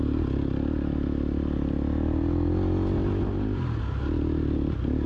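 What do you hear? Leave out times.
KTM 250 EXC-F single-cylinder four-stroke dirt bike engine ridden off-road.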